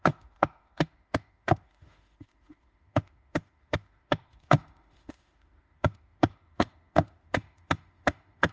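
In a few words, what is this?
hatchet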